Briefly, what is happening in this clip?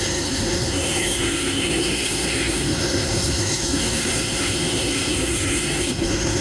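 Electric angle grinder cutting metal.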